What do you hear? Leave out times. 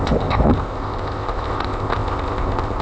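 Heavy rain drumming on a car's roof and windshield, heard from inside the cabin, with scattered sharp ticks of larger drops.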